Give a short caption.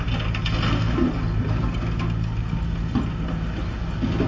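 Diesel engines of a dump truck and a small crawler bulldozer running steadily while the truck's bed tips up to unload soil. Several sharp metal clanks come through.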